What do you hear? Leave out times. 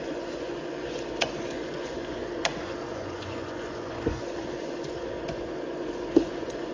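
Beef and bell pepper strips simmering in sauce in a pan.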